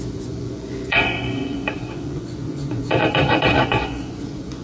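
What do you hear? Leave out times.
Tombow Mono Zero pen eraser rubbing lightly over graphite-shaded paper, lifting only a little graphite. It is faint.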